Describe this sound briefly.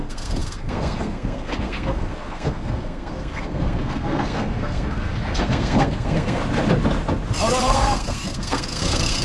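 Wind and a boat's motor running at sea, with occasional shouted voices.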